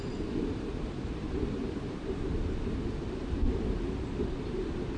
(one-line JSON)
{"title": "Ballard Locks - Ballard Locks #2", "date": "1998-11-13 12:06:00", "description": "The Hiram M. Chittenden Locks, popularly known as the Ballard Locks, raise and lower boats traveling between freshwater Lake Washington and saltwater Puget Sound, a difference of 20 to 22 feet (depending on tides). A couple hundred yards downstream is a scenic overlook, almost directly beneath the Burlington Northern trestle bridge shown on the cover. From that spot we hear a portrait of commerce in 3-dimensions: by land, by air and by sea.\nMajor elements:\n* The distant roar of the lock spillway and fish ladder\n* Alarm bells signifying the opening of a lock\n* Boats queuing up to use the lock\n* Two freight trains passing overhead (one long, one short)\n* A guided tour boat coming through the lock\n* Planes and trucks\n* Two walkers\n* Seagulls and crows", "latitude": "47.67", "longitude": "-122.40", "altitude": "34", "timezone": "America/Los_Angeles"}